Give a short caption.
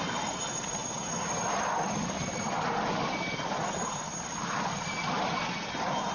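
Turbine military transport helicopter running close by.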